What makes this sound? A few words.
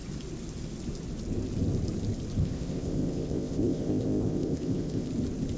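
thunderstorm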